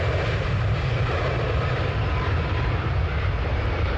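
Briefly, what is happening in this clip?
Airbus A320 airliner's twin jet engines at takeoff thrust: a loud, continuous roar with a deep rumble as it rolls down the runway, lifts off and climbs away.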